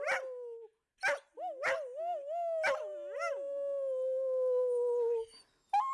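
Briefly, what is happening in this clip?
Greyhounds rooing: long, wavering howls that slide slowly down in pitch, in several drawn-out rounds with short breaks between, at times two dogs together.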